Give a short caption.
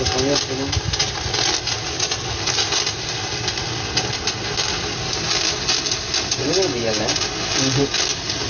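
A Diwali firework spinner (chakri) igniting and throwing sparks.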